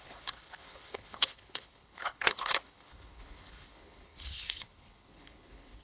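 Scattered clicks and light knocks from a scoped crossbow being handled and lifted, with rustling of clothing and dry leaves. The loudest is a quick cluster of clicks about two and a half seconds in, and a brief rustle comes about four and a half seconds in.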